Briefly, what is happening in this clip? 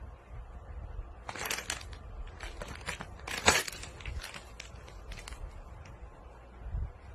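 Crinkly plastic chip bags (a Cheetos bag among them) crackling and rustling in sharp bursts as they are tugged and squeezed.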